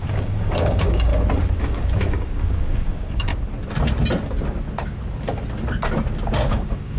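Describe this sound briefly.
Sailboat under way downwind in a swell: a steady low rumble of wind and water, with scattered irregular knocks and clicks from the boat's gear.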